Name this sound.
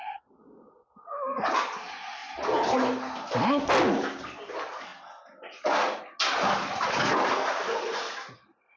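water splashing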